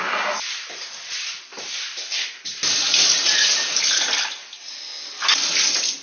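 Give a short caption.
Kitchen tap running into a stainless steel sink, starting and stopping several times, with water splashing as hands are rinsed under it.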